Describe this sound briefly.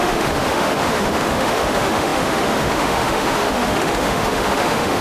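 Steady rushing noise with no pitch or rhythm to it, carried on the FPV aircraft's analog video downlink during cruise.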